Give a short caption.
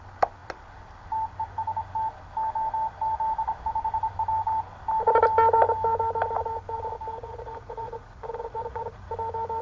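Morse code (CW) on the 20 m amateur band, heard through a cheap HF QRP SDR transceiver's small speaker: keyed beeps in rapid dots and dashes.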